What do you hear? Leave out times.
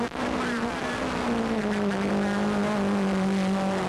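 Racing car engines at full throttle, pulling hard through the gears, their pitch climbing and dropping with each shift.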